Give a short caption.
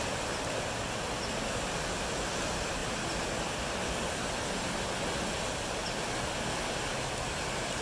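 Creek in flood after heavy rain: fast, muddy water rushing steadily over and around its banks, grass and brush.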